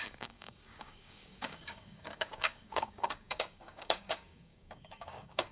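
Irregular light clicks and taps of plastic toy dollhouse parts being handled, coming in loose clusters with short gaps between them.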